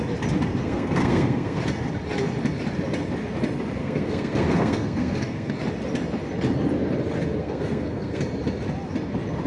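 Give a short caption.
Loaded oil tank wagons of a long goods train rolling past, their wheels clicking steadily over the rail joints, with a louder clank now and then.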